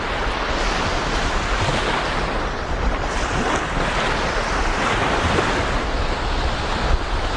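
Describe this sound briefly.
Sea waves washing onto a beach in a steady rush, with wind buffeting the microphone in a continuous low rumble.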